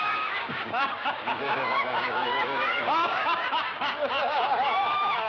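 A group of people laughing at a mocking joke, several voices overlapping in continuous laughter.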